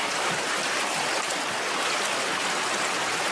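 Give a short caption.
Fast-flowing stream rushing over rocks: a steady, continuous wash of running water.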